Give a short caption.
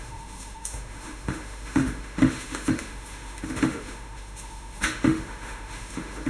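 Dishes and kitchen utensils knocking and clinking at an irregular pace.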